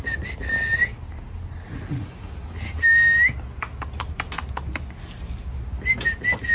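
A person whistling short, steady high notes in three bursts: a few quick notes at the start, one longer and louder note about two and a half seconds in, and another run of short notes near the end. Between them come a handful of sharp clicks.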